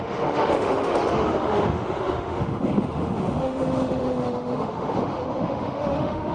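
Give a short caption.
Jet airliner passing low overhead. Its engine noise is loud.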